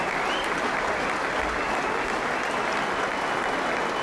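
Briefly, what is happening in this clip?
Sustained applause from a large audience, clapping steadily throughout.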